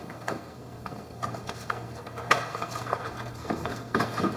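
Hard plastic door trim panel and switch housings clicking and rattling as they are handled and pushed through the panel, with scattered sharp clicks and one louder snap about two seconds in.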